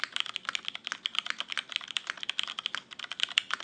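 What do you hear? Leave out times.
Continuous typing on a GS60 custom mechanical keyboard with lubed Cherry MX Brown tactile switches on a UHMWPE plate, o-ring sandwich gasket mounted with no foam, under GMK keycaps. It is a dense, unbroken run of keystrokes with the clack sitting in the upper mids and very little deep low end.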